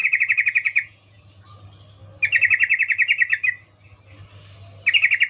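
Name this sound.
bulbul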